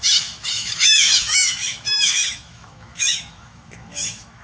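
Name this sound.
animal call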